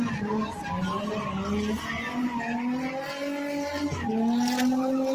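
Drift car's engine revving hard while sliding, its pitch climbing and dropping back several times as the throttle is worked, with tyres squealing.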